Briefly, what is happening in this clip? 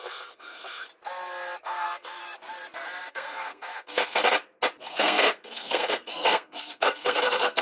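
Cordless drill-driver driving screws into MDF.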